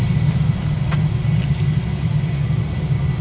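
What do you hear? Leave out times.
Airbus A320 jet engines at idle thrust as the airliner taxis.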